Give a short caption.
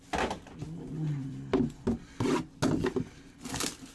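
Cardboard trading-card boxes being handled and opened with gloved hands: a series of about eight sharp, irregular knocks and scrapes of cardboard against the table.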